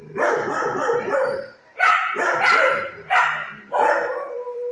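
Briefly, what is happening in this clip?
Shelter dogs barking in volleys with short pauses.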